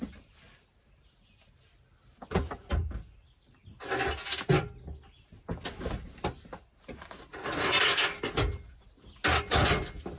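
Metal parts of a Logan lathe clanking, scraping and rattling as they are handled and shifted, in about six short bursts with quiet gaps between.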